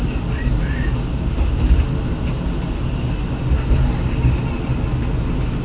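Steady low rumble of the Argo Wilis passenger train running along the rails, heard from inside the carriage.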